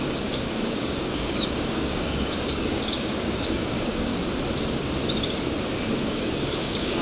Soundscapes > Nature
Birds and rain sounds
Birds sounds in the village and soon it started to rain
birds, field-recording